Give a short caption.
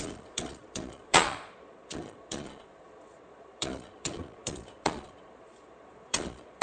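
Stone pestle pounding garlic and green chillies in a black stone mortar: sharp knocks in short bursts of a few strokes.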